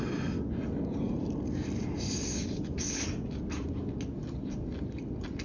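Close-up chewing of rice bibimbap wrapped in dried seaweed (gim), with small clicks and two brief crunchy bursts about two and a half and three seconds in. A steady low rumble underneath is aircraft noise passing overhead.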